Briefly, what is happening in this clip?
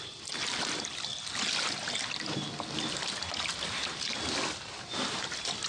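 Gloved hands kneading and rubbing a soaked batik cloth in a shallow tub of water glass (sodium silicate), the colour-locking agent, with irregular wet sloshing and trickling as the liquid is worked through the fabric.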